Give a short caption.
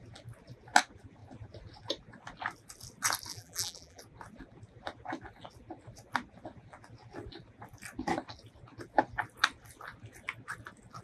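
Close-miked eating sounds: wet chewing and small mouth clicks.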